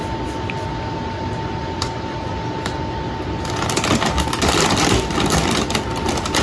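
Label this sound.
plastic bag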